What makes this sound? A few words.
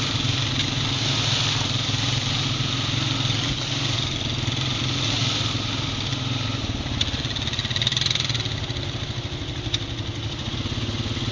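ATV engine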